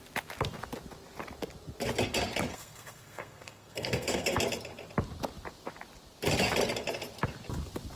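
A dunk on a portable backyard basketball hoop: the rim and pole rattle about four seconds in, with other stretches of rustling footsteps in dry grass and leaves before and after. There are a few sharp knocks, the loudest near the start.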